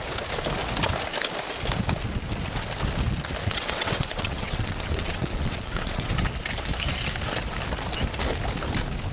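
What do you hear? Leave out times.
Wind buffeting the microphone, with scattered clinks and crackles of cooling lava blocks shifting and tumbling at the front of an advancing aa lava flow.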